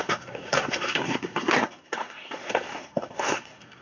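Cardboard box being opened by hand and a plastic bag pulled out of it: irregular crackles, rustles and scrapes of cardboard and plastic packaging, with a sharp crack just under one and a half seconds in.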